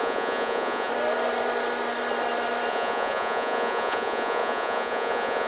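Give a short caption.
A steady drone of several held tones, with a few faint whistles that rise and fall and some light clicks over it.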